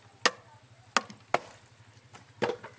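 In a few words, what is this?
cleaver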